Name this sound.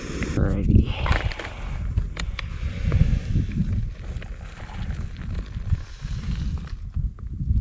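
water pouring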